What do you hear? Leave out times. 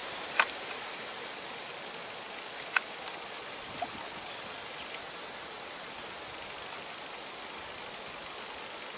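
Insects droning in a steady, unbroken high-pitched chorus.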